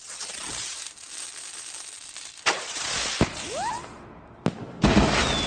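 Fireworks hissing and crackling, with several sharp bangs, a short rising whistle about two thirds of the way through, and a long high whistle starting near the end.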